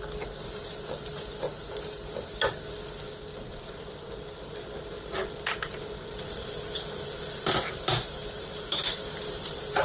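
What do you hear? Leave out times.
Diced pumpkin and egg sizzling in a frying pan, with a steady high hiss, while a wooden spatula stirs them, knocking and scraping against the pan many times.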